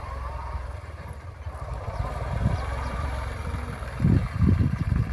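A tractor's diesel engine running steadily at a distance as it pulls a tine cultivator through the field, with a few irregular low thuds near the end.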